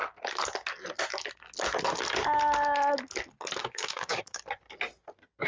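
Clear plastic toy packaging and an action figure handled and cut, making many quick crinkles, clicks and rattles. About two and a half seconds in, a short held hum of effort from a boy sounds over it.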